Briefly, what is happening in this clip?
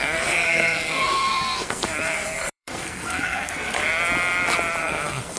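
A flock of sheep bleating, several calls overlapping, each with a wavering, quavering pitch, over a steady outdoor hiss.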